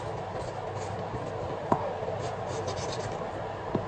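Light rubbing and scraping with a few soft taps as cut raw potato pieces are handled on a kitchen countertop.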